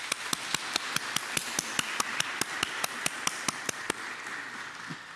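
A congregation applauding, with one person's clapping close to the microphone standing out at about five claps a second. The sharp claps stop about four seconds in, and the rest of the applause dies away by the end.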